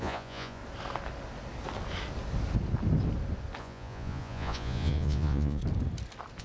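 Footsteps on gravel and dirt, a string of short crunching clicks, over a low uneven rumble on the microphone that swells twice.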